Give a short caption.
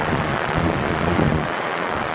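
Wind buffeting the microphone: a steady rushing noise with gusty low rumble.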